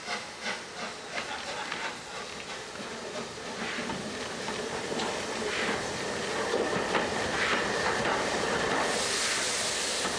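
LNER Peppercorn A1 Pacific steam locomotive 60163 Tornado running slowly into the station and drawing alongside. Regular knocks come about two to three a second at first. The sound then grows louder, with a loud hiss of steam about nine and a half seconds in as the engine comes level.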